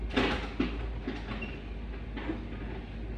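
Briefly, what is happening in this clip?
Foton FR150-7 crawler excavator's diesel engine running with a steady low rumble.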